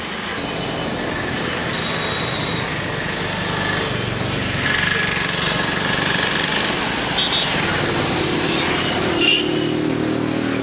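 Steady rumbling noise like road traffic, with a few short high tones over it.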